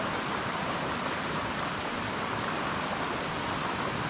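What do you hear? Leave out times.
A steady rushing noise with no rhythm or pitch, holding level throughout.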